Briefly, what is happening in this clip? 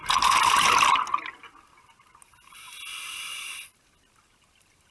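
Scuba diver breathing through a regulator.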